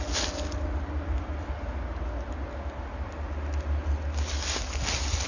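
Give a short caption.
Footsteps crunching in dry leaf litter.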